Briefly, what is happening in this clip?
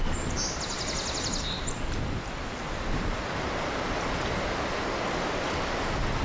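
Outdoor wetland ambience: a steady soft hiss of background noise.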